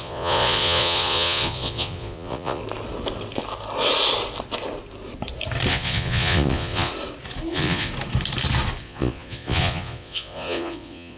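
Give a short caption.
Close-miked eating of chili-oil instant noodles.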